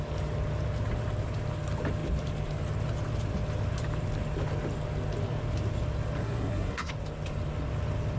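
Boat engine running steadily at idle, a continuous low drone, with wind on the microphone. A few light clicks sound over it, the clearest about six and a half seconds in.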